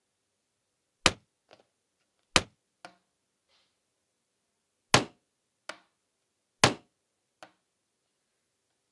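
Plastic tubs and molds being set down on a wooden tabletop: four sharp knocks, each followed about half a second later by a fainter one.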